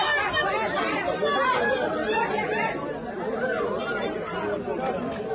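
Crowd chatter: several voices talking over one another at close range, some in Arabic.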